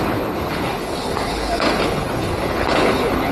River Spree, Kreuzberg, Berlin, Germany - NYE / Sylvester Celebrations Jan 1st 2017
Tens of thousands of people on the banks of the river Spree letting off fireworks to celebrate New Years Eve / Day. VERY loud / intense - a lot of fireworks!
Binaural recording direct to a Zoom HN4.
Some level adjustment and EQ made in Logic Studio.
1 January 2017